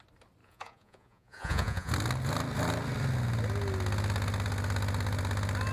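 Motorcycle engine starting about one and a half seconds in, rising briefly in revs and then settling into a steady idle. It is the bike's first start after a new battery and fuse box were wired in.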